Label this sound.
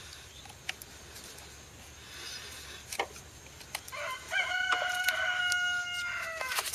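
rooster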